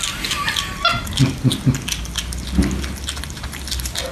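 Capuchin monkey calling: a thin squeaky call that rises sharply about a second in, followed by three short low grunts, with scattered clicky chewing sounds as she eats.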